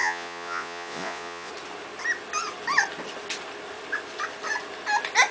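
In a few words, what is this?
puppy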